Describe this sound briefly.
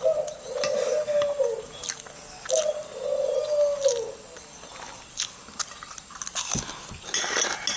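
A metal spoon clinking and scraping on a glass plate while someone eats, with chewing.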